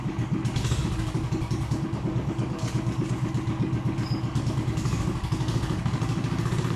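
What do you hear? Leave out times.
A small engine running steadily at an even speed.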